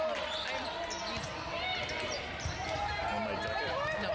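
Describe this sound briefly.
Indoor volleyball play: the ball is struck again and again in serves, passes and hits, sharp smacks scattered through. Behind them, players and spectators call out.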